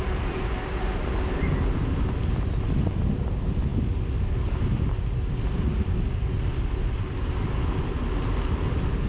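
Wind rushing over the microphone of a camera on a moving mountain bike, with a steady rumble underneath from the tyres rolling on asphalt.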